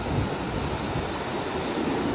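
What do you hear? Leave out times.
Atlantic surf breaking and washing up a sandy beach.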